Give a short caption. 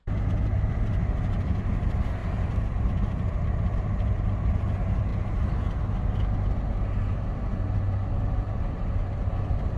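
Steady, loud road and engine rumble of a car driving, heard inside the cabin.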